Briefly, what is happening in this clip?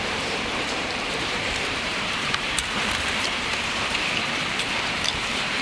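Steady rain falling, a dense even hiss, with a few faint ticks scattered through it.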